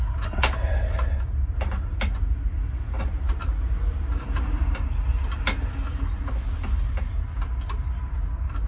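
Scattered small clicks and taps of hands working stripped wires into a screw-terminal plug on a gauge control box and tightening them down, over a steady low rumble.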